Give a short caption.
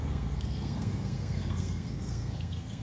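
Muscovy ducklings peeping faintly in short scattered chirps over a steady low rumble.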